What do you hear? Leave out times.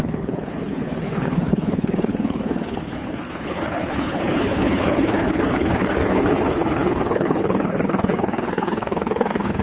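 Mi-28N attack helicopter flying past.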